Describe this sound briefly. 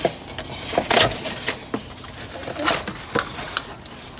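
Hand tools clicking and knocking against metal hose clamps and fittings in a car engine bay, a few sharp clicks spread out.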